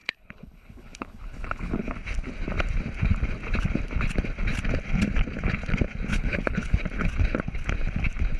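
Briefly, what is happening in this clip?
Harness-mounted GoPro knocking and rubbing as a German Shepherd puppy moves about and climbs steps: a loud, dense clatter of jolts.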